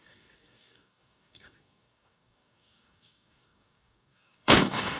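A shotgun shot about three-quarters of the way in, a single sharp blast whose echo fades slowly through the swamp woods. Before it, several faint, short, high whistled bird calls falling in pitch.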